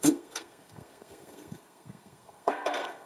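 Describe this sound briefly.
Handling of a metal tin of bitumen blacking and a long-handled brush.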